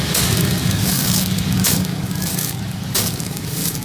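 Plastic packaging being handled: three short, sharp crackles about a second and a half apart over a steady low hum.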